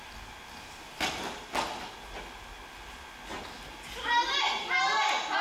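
Two sharp knocks about half a second apart, then young voices starting up near the end and growing louder.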